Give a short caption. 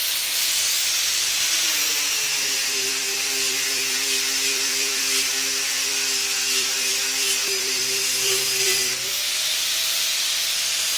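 Bosch GWS 800 4-inch, 800-watt angle grinder with a fibre sanding disc on a rubber backing pad.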